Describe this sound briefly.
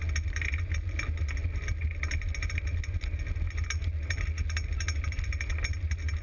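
Dryland dog-sled rig rolling fast over a dirt and gravel trail: a steady low rumble from the wheels with continuous rattling and clattering of the frame.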